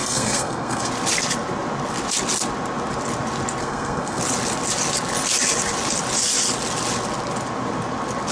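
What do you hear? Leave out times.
Clear plastic bag crinkling and rustling in short bursts as it is handled and pulled off a boxed soldering station.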